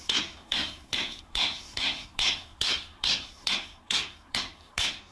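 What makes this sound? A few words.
hammer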